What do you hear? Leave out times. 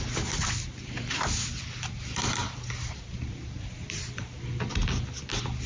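Hands handling fabric and pins: soft rustling with a few small clicks and taps, over a faint steady low hum.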